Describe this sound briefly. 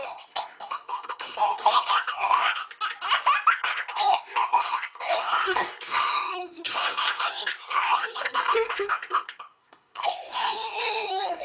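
A baby and a toddler laughing hard together in long runs of giggles and belly laughs.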